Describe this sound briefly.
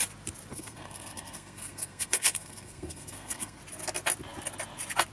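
Masking tape being pulled off the roll, torn and pressed onto a metal blower motor: a string of short, irregular rips and crackles.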